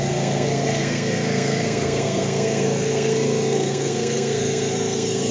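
A small engine running steadily: a constant, even hum.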